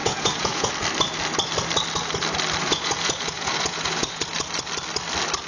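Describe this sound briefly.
Fairbanks-Morse ZC-52 3 hp single-cylinder oil field engine running steadily under its governor.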